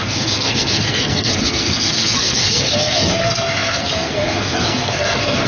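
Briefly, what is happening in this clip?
Hand sanding of a painted motorcycle fuel tank with 240-grit sandpaper: fast back-and-forth rubbing strokes, with brief pauses. The paint is being scuffed and cleaned ahead of a repaint.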